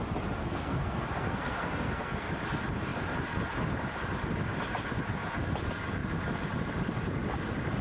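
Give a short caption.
Kominato Railway KiHa 200 diesel railcar running along the line, heard from on board.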